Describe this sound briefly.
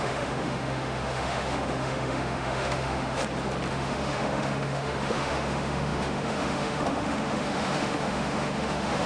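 Small motorboat engine running steadily at low speed, a constant low hum, over a steady rush of wind and water.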